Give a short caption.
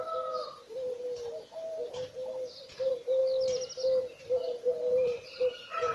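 Several birds singing together.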